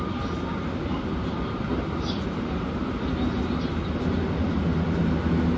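Running noise of a JR West 223-2000 series electric train with Toshiba IGBT inverter drive, heard from the cab: a steady rumble and hiss of wheels on rail. A low steady motor tone grows in from about halfway through.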